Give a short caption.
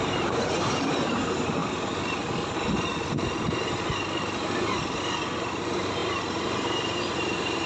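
Steady outdoor background noise.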